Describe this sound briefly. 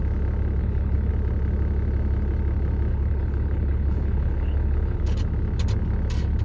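Cab interior of a loaded 2011 Peterbilt semi truck.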